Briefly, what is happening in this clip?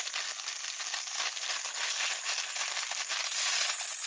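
Food sizzling as it fries in a hot pan, with a utensil stirring and scraping against the pan in quick repeated strokes. The stirring comes in two spells, with a steady swelling sizzle between them.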